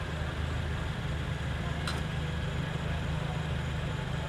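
Scion xB's four-cylinder engine idling close by, a steady low drone. A short sharp click about two seconds in.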